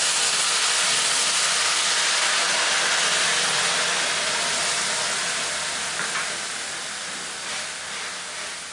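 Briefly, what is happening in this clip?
Tamarind pulp hitting hot tempering oil in a kadhai: a loud steamy sizzle that dies away slowly as the liquid cools the oil.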